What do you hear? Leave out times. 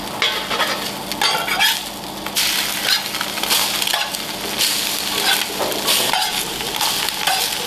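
Food frying in a hot pan: a steady sizzle, with a metal utensil knocking and scraping against the pan many times.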